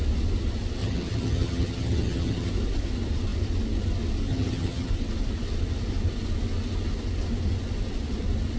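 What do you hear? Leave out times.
Steady cabin noise of a car driving at speed through heavy rain: a loud, deep rumble of tyres and engine on the wet road, with a hiss of rain and spray over it.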